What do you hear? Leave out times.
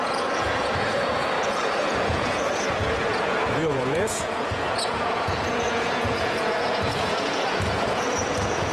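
Basketball bouncing repeatedly on a hardwood court during play, with players' voices calling out in a large hall.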